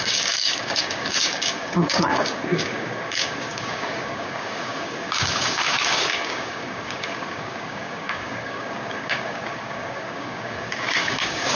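Small acrylic beads clicking and clattering against one another as fingers sort through a tray of them, in quick bunches early on and again a few seconds later, then only the odd single tick.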